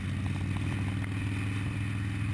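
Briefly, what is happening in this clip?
Motorcycle engines running steadily at road speed, with wind rushing over the microphone.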